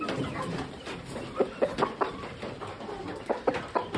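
Chickens clucking: a few short, low clucks in two small clusters, about one and a half seconds in and again near the end.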